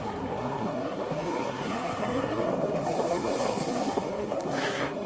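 Steady rushing background noise with no distinct events, its hiss growing stronger for a second or so in the middle.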